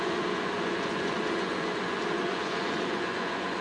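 Hino truck cab interior while driving: steady engine and road noise, with a low hum that fades away about halfway through.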